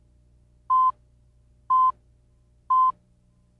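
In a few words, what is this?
countdown beep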